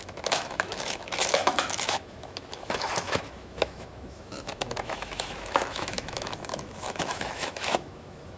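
A clear plastic punnet packed with crumpled paper, handled and pushed against a wall, its thin plastic and the paper inside crinkling and crackling in irregular bursts. It falls quiet near the end.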